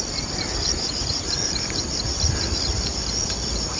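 Insects chirping in a steady, evenly pulsed high trill, several pulses a second, with a low rumble underneath.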